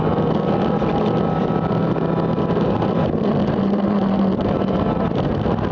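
Renault Megane kit car's engine heard from inside the cabin, pulling hard at a steady pitch that rises briefly about three and a half seconds in, over the rumble of tyres on a gravel road.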